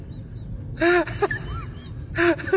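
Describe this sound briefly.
Wordless vocal sounds from a person, short hums or moans that glide up and down in pitch, in two bursts.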